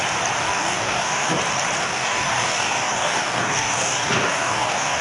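A row of thin water jets from a spray pipe pouring into a live seafood tank, a steady splashing on the water's surface.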